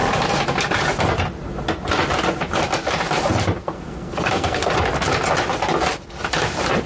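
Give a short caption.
Bag of ground filter coffee crinkling and rustling in irregular bursts as it is handled and opened, with a few short lulls between.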